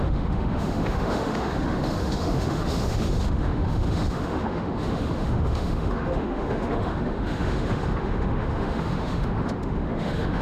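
Steady wind noise buffeting the microphone, over water lapping and moving in the shallows.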